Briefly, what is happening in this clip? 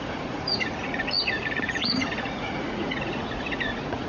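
Babblers calling: harsh, rapid chattering in several short bouts, with sharp high squeaky notes in between.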